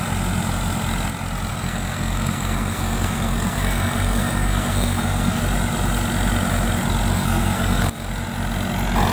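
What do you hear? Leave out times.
Belarus 510 tractor's four-cylinder diesel engine running steadily at a constant speed with an even low beat, driving a wheat thresher.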